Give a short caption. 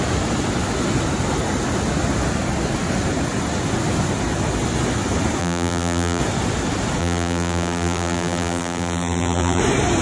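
Waterfall plunging through a narrow rock gorge.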